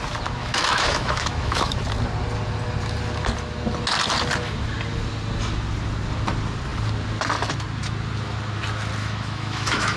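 Short bursts of hard plastic clatter and rustling, with one sharp click about three seconds in, as computer mice are rummaged through in a box. A steady low rumble runs underneath.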